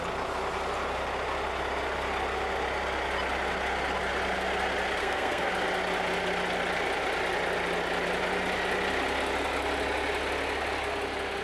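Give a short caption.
Diesel engines of heavy tractor units running at a slow crawl while hauling E5 Shinkansen cars on low trailers.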